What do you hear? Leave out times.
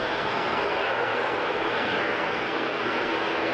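Boeing 737 MAX's CFM LEAP-1B turbofan engines at climb power, a steady jet roar that fades slightly as the airliner climbs away.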